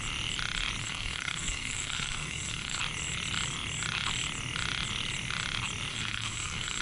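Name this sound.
frog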